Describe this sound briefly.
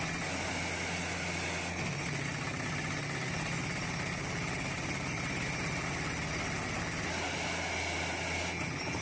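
Heavy diesel engine of a borewell air-compressor truck running.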